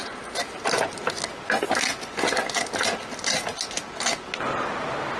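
Sandpaper rubbed in short, irregular strokes over the cut wooden edge inside an old box camera, smoothing it down; the strokes stop about four and a half seconds in.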